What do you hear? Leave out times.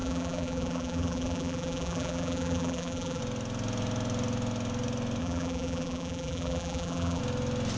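Small engine running steadily at a constant speed, powering the hydraulics of a mobile water tower as its tank is raised on the lifting frame.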